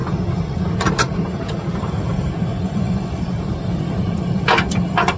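A few short metallic clinks of a steel wolf trap and its chain being lifted out of a barrel of boiling water, two about a second in and two more near the end, over a steady low rumble.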